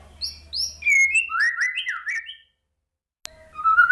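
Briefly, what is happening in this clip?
White-rumped shama (murai batu) singing loud, varied phrases: clear whistles and falling glides that run into fast strings of short notes, in bursts with brief pauses between them.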